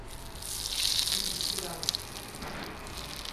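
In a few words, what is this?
sizzling butter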